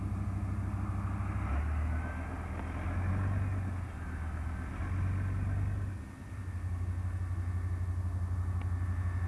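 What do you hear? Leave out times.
Tracked armoured recovery vehicle's engine running hard as it drives through mud.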